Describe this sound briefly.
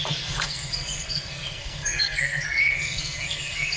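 Many small birds chirping and trilling at once, short quick notes overlapping all through, over a steady low rumble.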